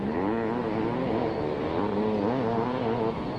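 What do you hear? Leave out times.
Several 500cc two-stroke motocross bikes racing, their engines revving up and down in overlapping notes that rise and fall.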